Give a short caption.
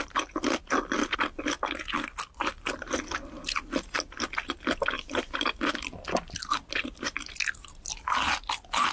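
Close-miked chewing of raw shrimp: a steady run of fast, dense mouth clicks.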